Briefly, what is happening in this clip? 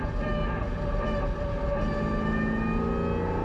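Holden VY Commodore's LS1 V8 heard from inside the cabin under track driving, its note rising and falling in long sweeps as the revs climb and drop, over steady road and wind noise.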